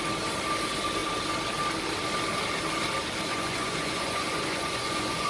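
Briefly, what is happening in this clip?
Uzay 420 metal-cutting band saw running steadily, its blade sawing through a thick-walled metal pipe under coolant. It makes an even mechanical hum with a faint steady high whine.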